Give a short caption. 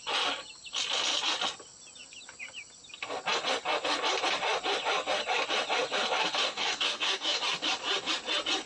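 Hand saw cutting in quick back-and-forth strokes.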